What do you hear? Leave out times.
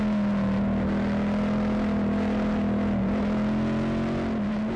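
Pontiac GTO race car's V8 engine heard from inside the cockpit at racing speed. It runs hard and steadily.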